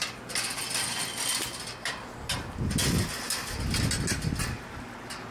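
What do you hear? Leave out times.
Handling noise from a handheld camera being carried while walking.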